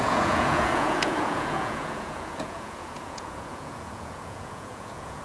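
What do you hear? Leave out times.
A car passing on a nearby road.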